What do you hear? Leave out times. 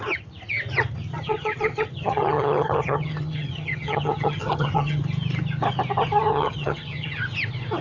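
A flock of hens and roosters clucking steadily at close range while they feed, with many sharp taps of beaks pecking the ground close by.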